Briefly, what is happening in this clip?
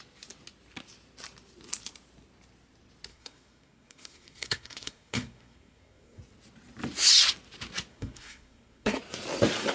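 Hands handling baseball cards and a plastic top loader: scattered clicks and rustles.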